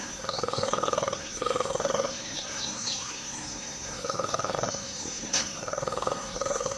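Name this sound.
monkey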